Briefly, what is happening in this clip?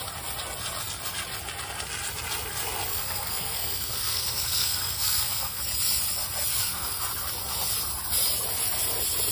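Aerosol can of foaming coil cleaner spraying onto an air-conditioner condenser coil.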